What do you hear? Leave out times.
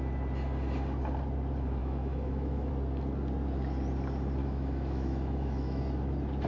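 Bobcat E26 mini excavator's diesel engine running steadily under work, with scattered clanks and scrapes as the bucket digs among stone.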